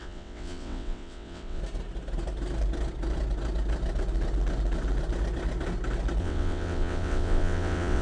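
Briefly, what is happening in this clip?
Allis-Chalmers 6080 tractor's diesel engine cold-starting after glow-plug preheating.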